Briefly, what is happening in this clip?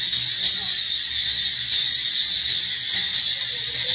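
Steady, high-pitched drone of insects, unchanging throughout.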